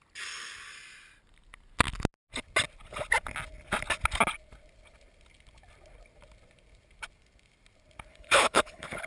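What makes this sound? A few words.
water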